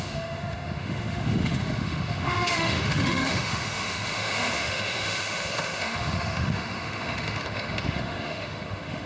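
Pro Boat Shockwave RC speedboat's electric motor whining at speed across the water, run on 6S through an upgraded 150A ESC. The whine mostly holds a steady pitch, with a quick rise and fall about two and a half seconds in. Wind noise on the microphone sits underneath.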